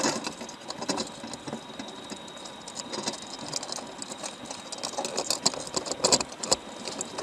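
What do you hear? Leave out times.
Irregular clicks, taps and crackling of crabs' shells and claws knocking against each other and the wire of a crab pot, heard underwater.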